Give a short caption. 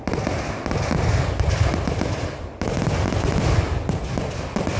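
Vedikettu, the fireworks barrage of a Kerala temple festival.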